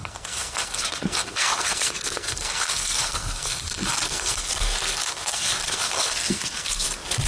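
Dry, papery corn husks rustling and crackling as they are peeled back by hand from an ear of popcorn corn, in an irregular run of crinkles and small snaps.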